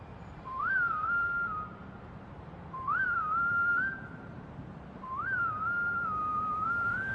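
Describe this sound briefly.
Intro of a K-pop dance track.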